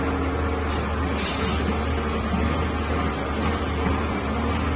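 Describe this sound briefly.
Hyundai 300LC-5 excavator's diesel engine running steadily under hydraulic load as its scrap shear works, with a few short metallic clinks from the scrap.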